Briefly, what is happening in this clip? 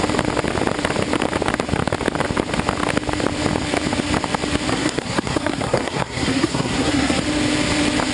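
DJI F550 hexacopter's six brushless motors and propellers buzzing steadily in flight, heard from the onboard camera with a rush of air over it. The pitch of the buzz steps a little up and down several times as the throttle changes.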